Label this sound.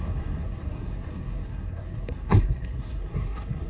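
vehicle engine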